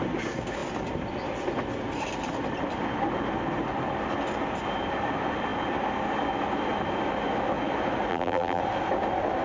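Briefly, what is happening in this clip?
JR East 209 series electric train running at speed, heard from inside a car: wheel-on-rail rumble with the hum and whine of the MT68 traction motors.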